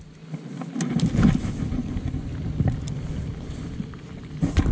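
Wind buffeting the microphone in a low, wavering rumble, with a few light knocks and clicks from handling gear on a kayak.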